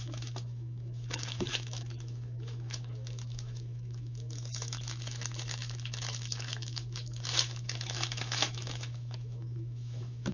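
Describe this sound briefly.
Trading card pack wrappers being torn open and crinkled by hand, in irregular short bursts of crackling, over a steady low hum.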